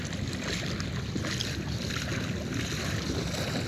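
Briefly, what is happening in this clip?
Wind rumbling on the phone's microphone over shallow seawater, with soft water sounds from wading.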